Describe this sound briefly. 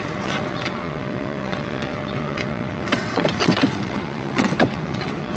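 Roof tiles clacking and knocking as they are handled and shifted on a tile roof.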